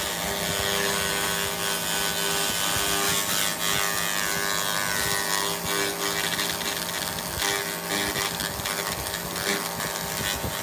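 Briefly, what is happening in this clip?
A 2000 W continuous wave laser cleaner burning rust off a cast iron table saw top, with its beam scanning at 100 Hz: a steady crackling hiss from the surface over a constant machine hum.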